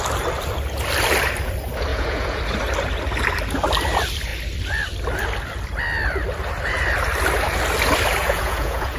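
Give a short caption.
Small waves lapping and washing onto a sandy shore.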